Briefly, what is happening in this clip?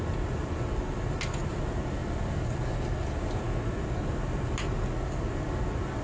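Steady low rumble of running machinery.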